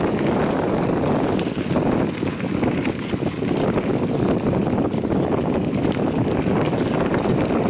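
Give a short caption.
Bicycle tyres rolling and crackling over dry fallen leaves on a trail, with a continuous rush of wind on the microphone from riding.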